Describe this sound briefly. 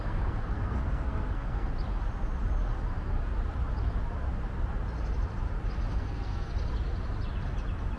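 Outdoor ambience.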